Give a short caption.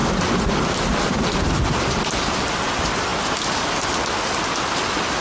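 Steady rain falling.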